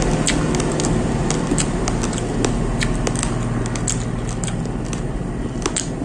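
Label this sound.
chewing rice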